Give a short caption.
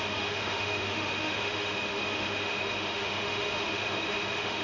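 Metal lathe running steadily as a fluted cutter in the chuck cuts into a steel block clamped in the tool post: a constant machine hum with a steady high whine.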